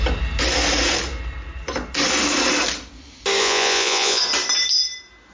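Cordless drill with a stepped cone bit boring through a steel plate, running in short bursts that start and stop.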